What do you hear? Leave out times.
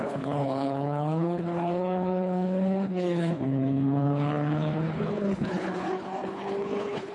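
Race car engines at hill-climb speed. First a Ford saloon rally car revs up and down as it rounds a hairpin.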